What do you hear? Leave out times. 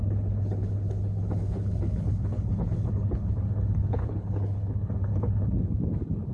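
Roll-off roof of a small backyard observatory rolling shut along its support rails, its drive motor giving a steady hum.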